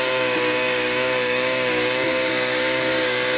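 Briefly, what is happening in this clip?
Pulling truck's engine at full throttle during a truck pull.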